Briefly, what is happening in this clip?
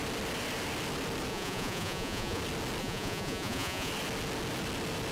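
Onboard audio of an FPV model aircraft.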